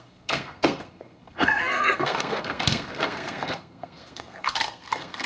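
Crinkling and crunching of a dog treat being handled, in several bursts, with a brief wavering pitched sound about one and a half seconds in.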